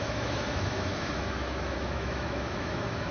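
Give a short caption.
Steady mechanical rumble and hum, like heavy machinery or vehicles running, with no pauses or sudden events.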